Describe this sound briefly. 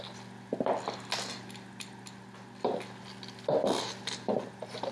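Rose-gold Brian Atwood stiletto pumps tapping on a hardwood floor as the wearer walks a few steps and turns: sharp, irregularly spaced heel clicks, some in quick pairs, over a faint steady low hum.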